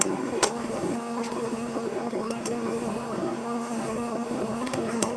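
Steady low room hum with a few faint, light clicks as small model-locomotive kit parts are handled and fitted together.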